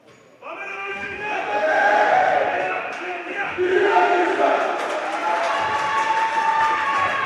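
A group of young basketball players shouting and chanting together in a team huddle, a victory cheer after a win. It starts suddenly about half a second in and goes on as loud overlapping voices with a few long held calls.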